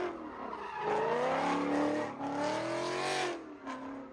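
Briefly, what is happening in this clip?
Ford Mustang GT's 5.0 V8 revving hard during donuts, its pitch rising and falling again and again as the rear tyres spin and squeal on the pavement.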